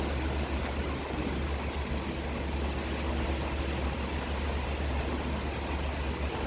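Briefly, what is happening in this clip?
Train carriage running at speed through a tunnel, heard at an open window: a loud steady rush of wheels on rail and wind.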